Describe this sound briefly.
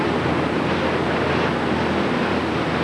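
Wind buffeting the camcorder microphone on a moving boat, over the steady drone of the boat's engine and water rushing past the hull.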